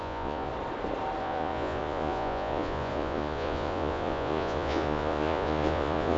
Soundscapes > Urban
Old recording, made probably with phone, during my 2015 January work commute. Part 4: Gdynia Railway Station You can hear echoed footsteps, trains and PA's sounds.
hall, railway